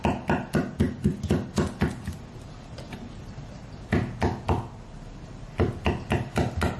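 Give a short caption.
A fork jabbing repeatedly through raw boerewors into a wooden cutting board.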